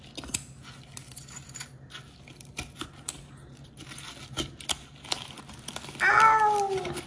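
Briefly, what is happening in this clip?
Kitchen shears snipping and crunching through a red sea urchin's shell around the mouth, a run of scattered sharp clicks and crackles.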